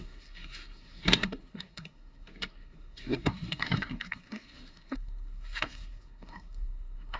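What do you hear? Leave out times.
Scattered light clicks, taps and rattles of small metal parts and tools being handled on a workbench, as a carburettor and its gasket are fitted back onto a small two-stroke generator engine.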